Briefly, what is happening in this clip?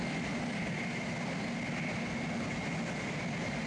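Steady running noise inside a Nozomi Shinkansen bullet train cruising at speed: an even low rumble and rush of air and wheels on track, with a faint steady high whine over it.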